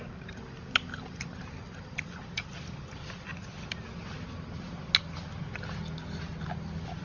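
Close-up eating sounds of cooked land snails: chewing and lip sucking broken by sharp clicks, the two loudest about a second in and about five seconds in.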